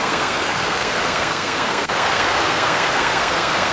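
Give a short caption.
Steady rush of a waterfall and stream: an even hiss of falling, running water.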